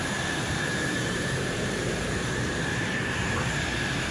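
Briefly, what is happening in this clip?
Jet aircraft engines running on an airport apron.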